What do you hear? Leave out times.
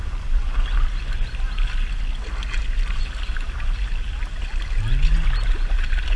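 Paddle strokes splashing and water lapping against an inflatable kayak, with wind rumbling on the action camera's microphone.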